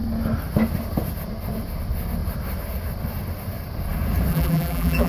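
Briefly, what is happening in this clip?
Jeep Wrangler JK crawling over boulders at low engine revs, a steady low rumble.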